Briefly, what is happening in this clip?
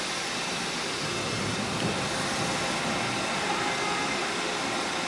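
Mazak Integrex 400-III ST CNC turning center running a machining cycle behind its closed enclosure, coolant spraying onto the part.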